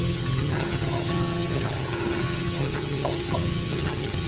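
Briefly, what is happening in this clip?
Salmon fillets sizzling as they fry in a non-stick pan, with a plastic slotted spatula clicking and scraping against the pan now and then as it breaks the fish into pieces.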